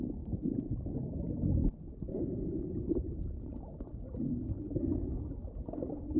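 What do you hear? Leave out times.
Water noise picked up underwater.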